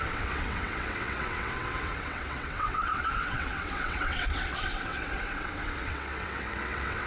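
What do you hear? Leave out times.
Go-kart engine recorded onboard.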